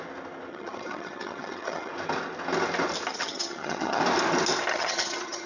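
Frigidaire refrigerator's through-door ice dispenser running in crushed-ice mode: the auger motor hums steadily while ice is crushed and clatters into a plastic cup. The crunching grows louder about halfway through.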